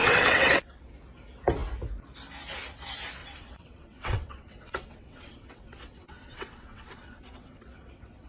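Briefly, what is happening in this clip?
Knife clicks, taps and scrapes on a plastic cutting board as raw salmon is sliced.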